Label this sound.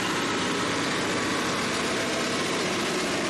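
motor grader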